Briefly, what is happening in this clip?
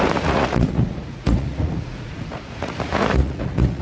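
Aerial fireworks display: a rapid barrage of shells bursting in sharp bangs, with stretches of dense crackling in between.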